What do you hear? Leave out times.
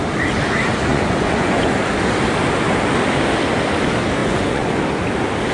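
Breaking ocean surf and foam washing around the shallows in a steady rush, with wind buffeting the microphone.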